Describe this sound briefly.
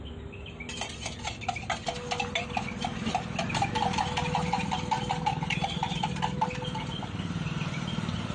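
Eggs beaten with a spoon in a steel tumbler.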